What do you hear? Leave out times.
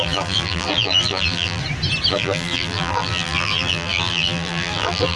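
A flock of budgerigars chattering in many short, high chirps while feeding, with hens clucking among them, over a steady low hum.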